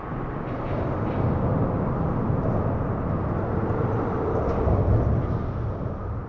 Los Duranes, Albuquerque, NM, USA - Gabaldon Underpass
Interstate 40 neighborhood freeway underpass. Recorded on Tascam DR-100MKII; Fade in/out 1 min Audacity, all other sound unedited.
9 August 2016